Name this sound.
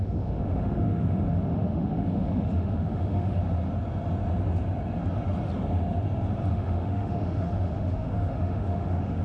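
train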